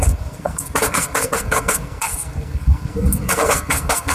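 Light clicks and scrapes of plastic paint tins, lids and a brush being handled on a worktable, in two bursts: about a second in and again near the end.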